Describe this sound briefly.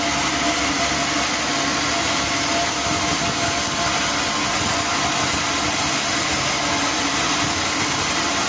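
Sawmill machinery running steadily, with a dense hum of steady tones over a noisy hiss.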